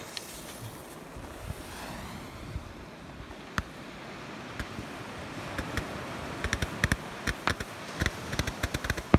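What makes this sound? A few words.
firework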